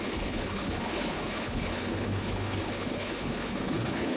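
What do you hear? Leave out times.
1989 Austin Mini 30's standard 998cc A-series four-cylinder engine, with its standard exhaust, heard from the front of the car. It idles and is revved in short blips.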